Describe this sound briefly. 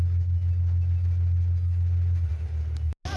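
Steady low rumble of a car's engine and running gear heard from inside the cabin.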